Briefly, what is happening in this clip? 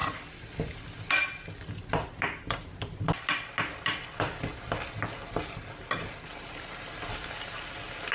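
Tomato and egg stir-fry being stirred in a frying pan: a utensil clacks against the pan over and over while the food sizzles.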